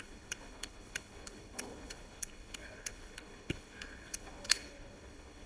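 Automotive turn-signal flasher relay ticking steadily, about three clicks a second, as the signal lamps flash. One louder click comes about three-quarters of the way through.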